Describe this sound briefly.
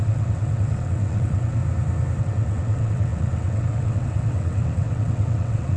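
Direct Rail Services Class 88 locomotive idling at the platform, a steady low engine drone.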